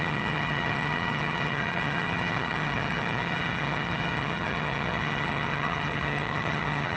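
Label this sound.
fire engine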